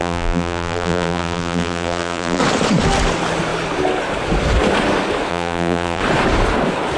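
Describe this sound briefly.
River water splashing around an inflatable kayak on the move, with irregular louder splashes and wind noise on the microphone.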